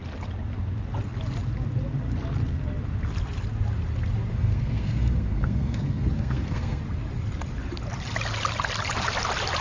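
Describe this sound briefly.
Kayak paddles dipping and splashing in the canal water, in short irregular strokes, over a steady low rumble of wind on the microphone.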